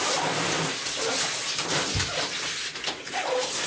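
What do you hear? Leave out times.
A Lhasa Apso whining and crying in short, wavering cries several times while being bathed.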